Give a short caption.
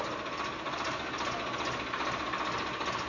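A machine running steadily with a regular mechanical clatter.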